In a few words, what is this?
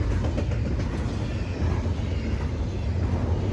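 freight train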